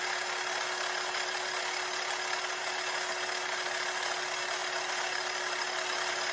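Small electric food chopper running steadily with one unchanging hum, its blades churning apple and banana with honey into a purée.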